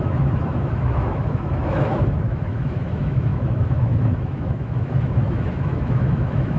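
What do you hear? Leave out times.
Steady engine and tyre noise heard inside a car cruising on a highway, with several brief rushes as oncoming trucks pass.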